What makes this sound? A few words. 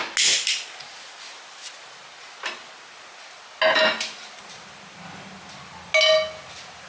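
knife chopping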